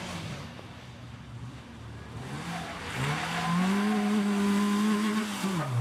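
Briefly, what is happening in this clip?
Peugeot 106 rally car's engine revving hard under acceleration.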